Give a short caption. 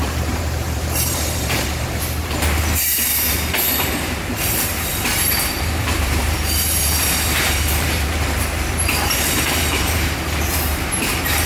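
Diesel passenger train passing slowly underneath: a steady low engine rumble with its wheels clicking over rail joints and briefly squealing.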